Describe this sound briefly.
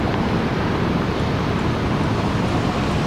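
Steady outdoor construction-site and road-traffic noise.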